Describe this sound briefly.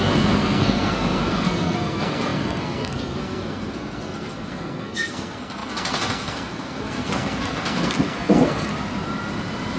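Inside a moving PAZ 320414 bus: the drivetrain whine rises as the bus speeds up and falls as it slows, over road rumble. A few knocks and rattles from the body come through along the way.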